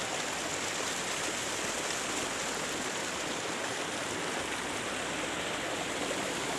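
Mountain river rushing over boulders: a steady, unbroken rush of white water.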